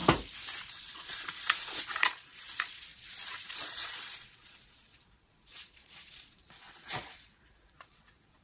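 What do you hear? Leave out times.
Plastic bubble-wrap pouch crinkling and rustling as a power bank is pulled out of it.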